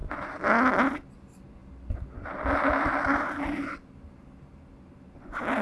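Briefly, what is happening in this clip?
Close-miked ASMR trigger sounds from small objects worked against foam microphone windscreens.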